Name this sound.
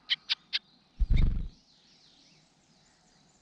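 birdsong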